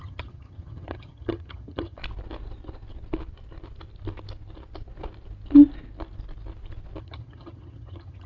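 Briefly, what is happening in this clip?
Close-miked chewing and crunching of food, many small crisp clicks of biting and mastication.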